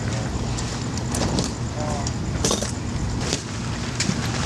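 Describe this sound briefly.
A steady low hum runs under scattered sharp knocks and clatter of people moving about with gear, with faint indistinct voices.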